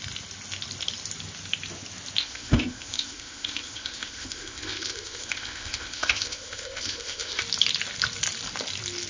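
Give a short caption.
Breadcrumb-coated Korean corn dogs on wooden skewers sizzling and crackling in hot oil in a frying pan.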